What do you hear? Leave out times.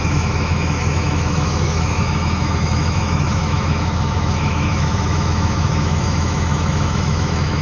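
Freightliner XC diesel-pusher motorhome's engine running steadily, heard from under the chassis.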